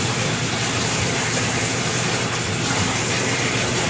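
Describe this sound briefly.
Bathtub tap running steadily, filling the tub with water.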